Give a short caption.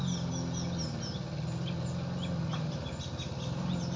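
Small birds chirping in many short, quick calls throughout, over a steady low hum.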